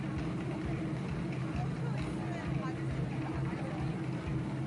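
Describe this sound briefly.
Voices in a theatre audience, several talking at once, over a loud steady low hum.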